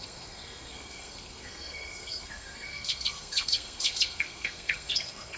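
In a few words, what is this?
bird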